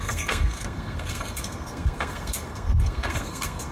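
A boy bouncing on a backyard trampoline: a few dull thumps of feet landing on the mat, the loudest about three seconds in, with faint short high clicks between them.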